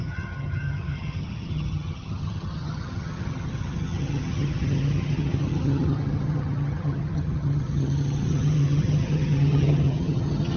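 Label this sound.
road traffic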